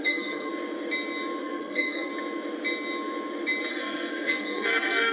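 Lionel Legacy O-scale Norfolk Southern SD90MAC model locomotive's onboard sound system playing a steady diesel engine rumble, with a short higher tone repeating about once a second. Near the end a brief louder, higher sound cuts in over it.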